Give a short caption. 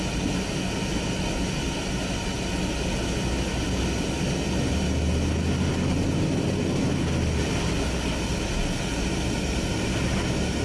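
Hurricane-force wind and rain buffeting a slowly moving car.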